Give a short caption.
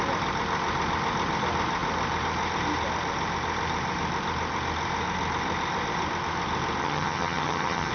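600 HP John Deere diesel power unit of a hydrostatically driven pump truck running steadily at a constant speed while it powers the hydraulic boom.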